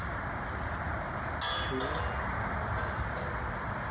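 Galvanized steel pipe clothesline frame taking a man's weight during pull-ups, with one brief sharp metallic squeak from the frame about halfway through, over a steady outdoor background hiss.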